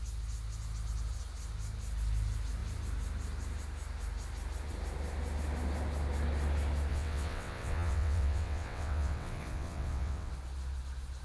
永安村, Luye Township - Cicadas sound
Cicadas sound, Birdsong, Traffic Sound